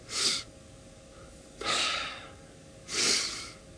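A man's breaths during a repeated breathing exercise: three audible breaths about a second and a half apart, the middle one the longest.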